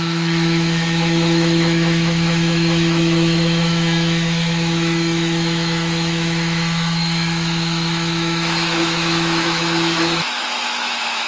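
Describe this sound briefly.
Electric random orbital sander running steadily with fine sandpaper on an epoxy resin tabletop, a strong motor hum with a hiss of sanding.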